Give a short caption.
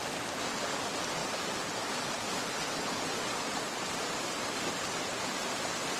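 Rushing mountain stream: a steady, unbroken rush of water.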